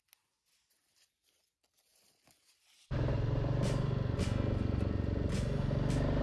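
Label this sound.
campfire, motorcycle engine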